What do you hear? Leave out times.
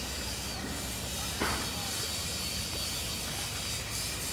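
Steady outdoor background noise, a hiss over a low rumble.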